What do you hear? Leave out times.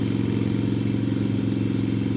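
Harley-Davidson Sportster XL1200N's air-cooled 1200 cc V-twin running steadily under way, heard from the rider's seat.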